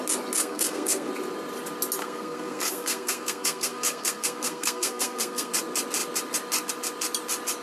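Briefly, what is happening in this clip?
Electric arc welding on a steel box-section frame.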